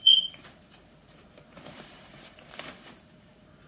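A short, sharp high-pitched squeak about a quarter-second in, then soft rustling and scuffling of a nylon cat tunnel as a cat plays in it.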